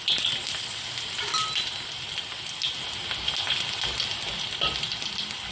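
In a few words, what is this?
frying food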